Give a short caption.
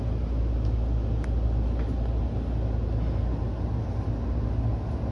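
JR East E231-series commuter train running, heard from inside the driver's cab: a steady low rumble of the wheels on the rails.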